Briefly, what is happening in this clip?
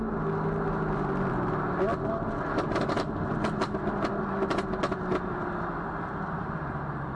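Sports-car engines accelerating hard through the gears, the pitch climbing and dropping at each shift, heard from inside the C7 Corvette's cabin.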